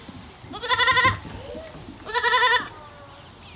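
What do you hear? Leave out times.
A goat bleating over and over.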